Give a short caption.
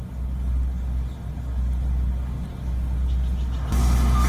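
A deep, steady, engine-like rumble.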